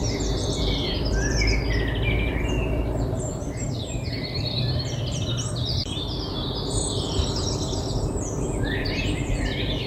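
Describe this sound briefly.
Songbirds chirping and twittering over a faint low hum.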